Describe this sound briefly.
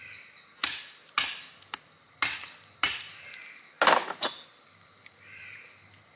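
A hand axe chopping a buffalo leg bone on a wooden chopping block, about seven sharp whacks at uneven intervals, splitting the bone open for its marrow. Crows caw faintly a few times in the background.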